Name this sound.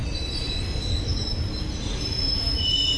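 train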